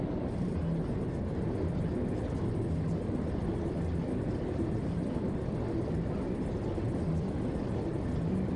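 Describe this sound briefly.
Steady road noise of a vehicle driving on the highway: a dense low rumble of tyres and drivetrain.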